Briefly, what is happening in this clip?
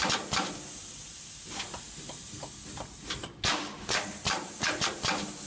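Automatic through-hole component insertion machine cycling.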